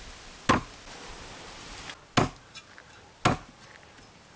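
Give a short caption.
Steel cleaver chopping a grilled duck into pieces on a thick round wooden chopping block.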